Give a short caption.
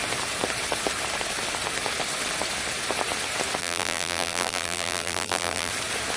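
Water running and splashing down a small cascade over flat rocks: a steady, even spatter with no pauses.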